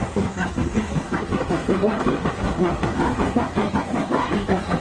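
Full-size steam locomotive dressed as Thomas the Tank Engine under way, chuffing in a quick, even beat with the hiss of steam and the clatter of its running gear and coach on the rails.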